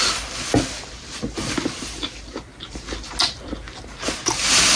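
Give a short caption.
Close-miked eating sounds: a person chewing a bite of burrito.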